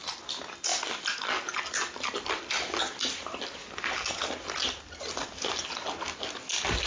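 Close-up wet chewing and lip-smacking of people eating potato fufu and ogbono soup by hand, a quick irregular run of short smacks and clicks.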